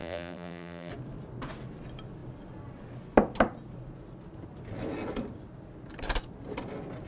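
Kitchen handling sounds: a glass measuring cup set down on a wooden counter with two light knocks about halfway through, a drawer sliding open, then a couple more knocks, the loudest near the end.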